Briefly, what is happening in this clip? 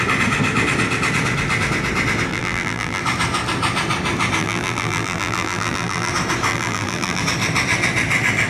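Model trains running on the layout track: a steady mechanical whir of locomotive motors with rapid clicking of wheels over rail joints.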